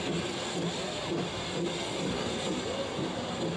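Saddle-tank steam locomotive pulling a train away, its exhaust beating about twice a second over a steady steam hiss.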